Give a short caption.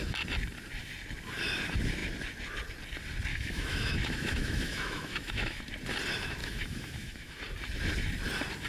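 Skis scraping and carving on firm snow through a series of steep turns, in uneven surges, with the skier's heavy breathing and grunts between them.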